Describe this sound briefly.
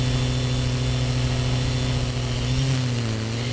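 A drone's motors and propellers hum steadily.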